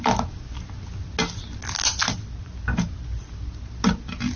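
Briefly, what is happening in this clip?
Over-activated, jiggly glue slime being squeezed and poked by hand for ASMR: scattered sharp clicks and small pops as trapped air bursts.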